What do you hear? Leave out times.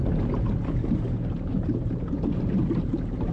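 A small boat's outboard engine runs under way, with wind and water noise and scattered clicks and knocks. The engine has a fault that the owner suspects is in the fuel line.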